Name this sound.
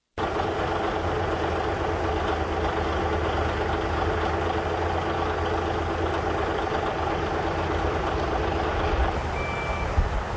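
heavy equipment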